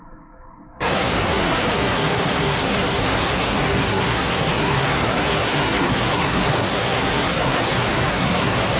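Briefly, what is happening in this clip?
High water pouring over a dam spillway and down through rapids: a steady, dense rushing of water.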